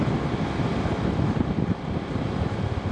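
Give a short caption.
Wind buffeting the microphone on a moving step-through motorcycle, with the small engine running steadily underneath.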